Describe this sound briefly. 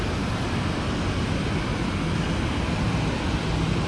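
Airliner engines running, a steady even rush of noise that neither rises nor falls.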